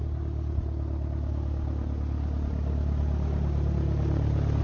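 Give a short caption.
Cessna 172 light aircraft's propeller engine running.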